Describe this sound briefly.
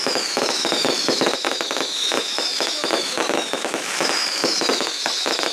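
Fireworks display: a rapid string of bangs with groups of high whistles falling in pitch.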